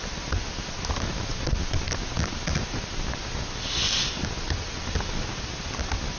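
Computer keyboard keys clicking as a search phrase is typed, with a quick flurry of keystrokes about one to two seconds in, over a steady hiss. A short breathy sound comes about four seconds in.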